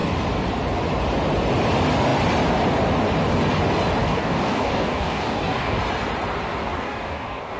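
Passenger coaches of an express train running past at speed, a steady rushing noise of wheels on rail and moving air. It grows loudest about two seconds in and fades near the end as the last coach goes by.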